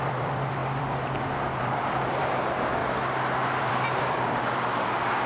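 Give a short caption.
Steady traffic noise of cars and articulated lorries passing at speed on a dual-carriageway motorway, mostly tyre roar.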